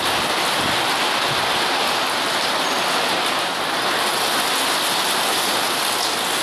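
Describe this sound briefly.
Rain and graupel pelting down in a gusting storm wind, a dense hiss that builds steadily louder.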